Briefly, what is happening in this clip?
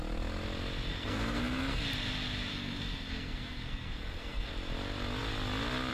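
Dual-sport motorcycle engine under way, its pitch rising and falling several times as the throttle is opened and eased, over a steady rush of wind and tyre noise.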